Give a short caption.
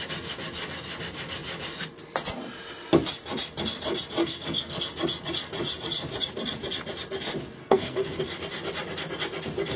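Steel card scraper worked by hand in quick, repeated strokes along the curved wooden arm of a saw frame, a dry scraping and rasping on wood. In places the strokes come so fast they run together into an even scrape.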